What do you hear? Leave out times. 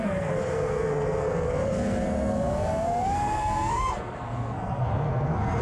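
FPV quadcopter's Xnova 2207 1950kv brushless motors spinning HQ J37 propellers, a whine whose pitch follows the throttle.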